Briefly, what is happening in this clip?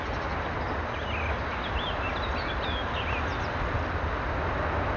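Small birds chirping in short repeated calls.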